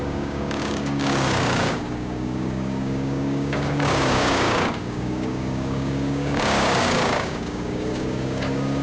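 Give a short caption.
Tree chipper chewing through pine branches.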